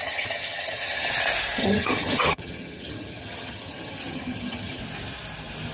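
Hot oil sizzling loudly in a pot on a gas stove as tempering (phodni) ingredients go in, with a few sharp clicks near the end of the loud part. About two and a half seconds in it cuts abruptly to a quieter, steady sizzle.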